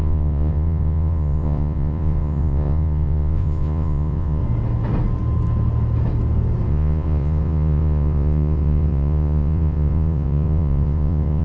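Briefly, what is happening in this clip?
Diesel railcar of a JR Shikoku 2700 series train running: a steady low drone heard from inside the passenger car, with a couple of faint knocks.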